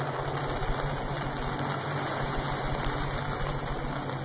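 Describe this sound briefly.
Ambient background track.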